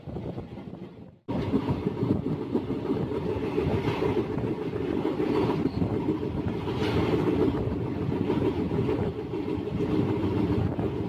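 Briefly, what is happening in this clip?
Passenger train running at speed, heard from inside the coach by the open door: a steady rumble of wheels on rails with clicks over rail joints and wind.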